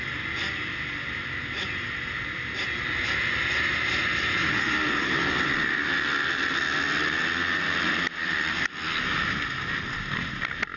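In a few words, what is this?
motocross bike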